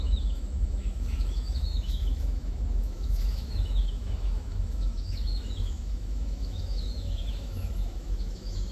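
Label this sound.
bird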